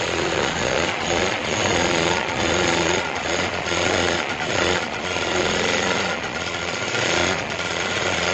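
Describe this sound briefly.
Electric drill spinning the 50cc two-stroke engine of a Junak 806 scooter over by a 14 mm nut, used in place of a starter battery with too little power.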